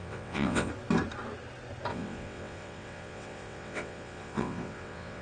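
Sharp plastic and metal clicks and knocks from hands working the paper-feed parts of a Ricoh DX2430 duplicator while its friction pad is replaced: a quick cluster of three about half a second in, then single clicks every second or so. A steady low hum runs underneath.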